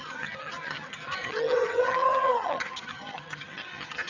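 Voices shouting on the sideline of a football match, with one loud, long, high-pitched yell about halfway through that falls away at its end.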